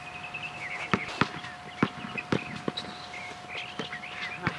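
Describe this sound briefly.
A basketball bouncing on an outdoor court now and then, with players' footsteps: sharp single knocks at irregular times. Short high chirps come and go throughout, over a steady faint whine.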